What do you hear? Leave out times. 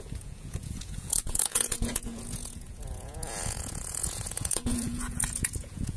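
A car tyre rolling slowly over small objects on concrete and crushing them: plastic gumball trays and gumballs, plastic-handled knives and a jelly candy pack. It comes as several separate bursts of cracking and crunching.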